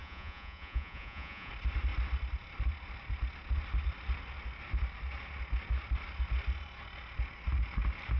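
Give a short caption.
Irregular low thumps of wind buffeting the helmet-mounted camera's microphone, over a steady hiss of a snowboard sliding on snow while being towed.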